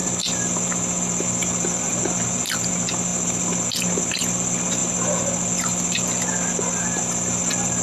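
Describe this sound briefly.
Close-miked mouth sounds of someone chewing a mouthful of rice and fried milkfish (daing na bangus): soft, scattered wet clicks and smacks, a few sharper ones, over a steady faint background hum.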